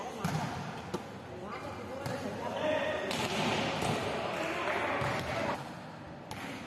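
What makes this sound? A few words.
volleyball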